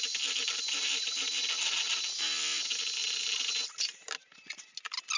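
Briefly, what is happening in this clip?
Popcorn ceiling texture mix being poured or stirred in a bucket, a steady hissing scrape.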